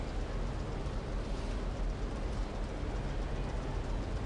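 Steady city street noise: a constant low rumble of traffic with general street hubbub, no single event standing out.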